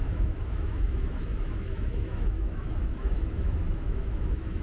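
Steady running noise inside a Mumbai suburban electric train coach: a continuous heavy low rumble of the carriage on the rails.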